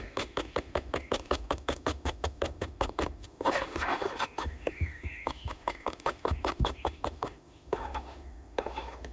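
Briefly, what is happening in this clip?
A metal spoon beating thin batter in an enamel pot.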